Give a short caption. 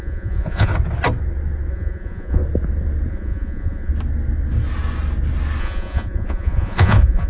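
Car horn of a Volvo V90 Cross Country sounded from inside the cabin: two short toots.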